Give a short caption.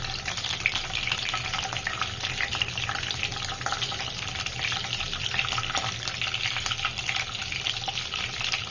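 Hot oil sizzling steadily around peeled boiled eggs shallow-frying in a kadai, with a thick stream of small crackling pops.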